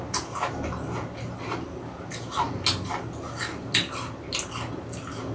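Crunching and chewing a crisp red Hongok (Jonathan) apple close to the microphone: irregular crisp crunches, a few louder ones between about two and a half and four seconds in.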